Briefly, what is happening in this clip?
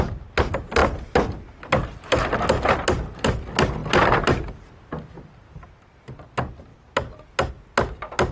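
Hammer driving nails through larch wood shingles on a roof.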